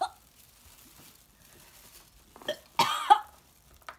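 A woman gagging and dry-heaving into a plastic bag: a short gag at the start, then a louder double retch about three seconds in. She is reacting to the foul taste of a Bean Boozled jelly bean.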